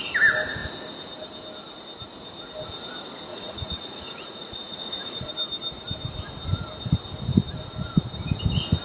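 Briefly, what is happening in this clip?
Steady high-pitched insect drone, with scattered short bird chirps over it.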